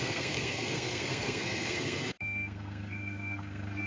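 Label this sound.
road roller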